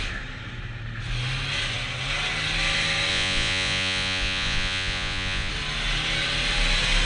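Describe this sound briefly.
A 1992 Polaris Indy Lite 340 snowmobile's two-stroke engine running under way, its pitch rising and falling with the throttle, over a steady hiss.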